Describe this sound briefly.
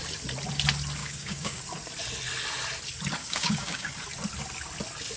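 Tap water running into a sink while water is scooped and splashed onto the face with cupped hands, rinsing off shaving lather. Steady running with irregular splashes.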